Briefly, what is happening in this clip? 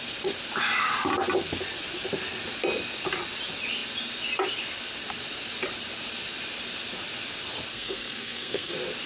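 Scattered short clinks and knocks of metal parts and tools being handled, irregular and in small clusters, over a steady faint hiss.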